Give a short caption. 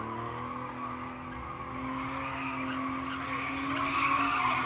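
Volvo sedan spinning donuts: tires squealing and skidding continuously over a steadily running engine held at high revs.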